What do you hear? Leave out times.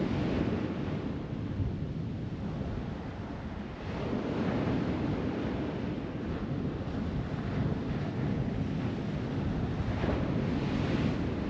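Ocean surf breaking on a shore.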